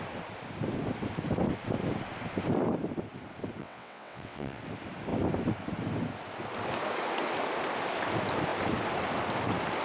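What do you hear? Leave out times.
Wind buffeting the camera microphone.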